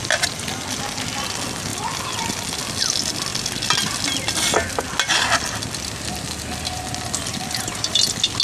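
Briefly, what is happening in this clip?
Fried tilapia pieces sizzling in hot oil in a metal pan, with a metal spatula scraping and clinking against the pan.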